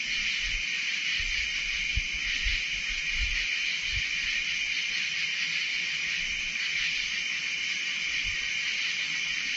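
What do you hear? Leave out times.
Night insect chorus: a steady high trill of crickets.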